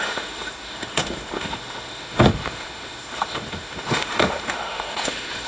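A handful of separate clunks and knocks, the loudest about two and four seconds in, from gear being handled in and around a car while it is set up for car camping.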